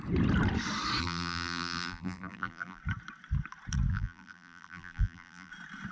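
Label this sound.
diver breathing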